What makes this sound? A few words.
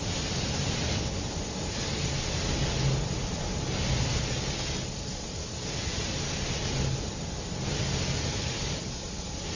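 paint sprayer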